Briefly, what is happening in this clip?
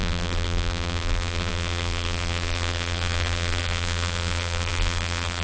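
A line of tractors driving past one after another, their engines running loud and steady. The low engine note shifts a few times as each tractor comes by.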